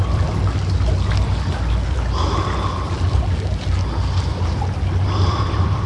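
Seawater lapping and splashing along a moving boat's hull over a steady low rumble, with three short faint tones, about three seconds apart.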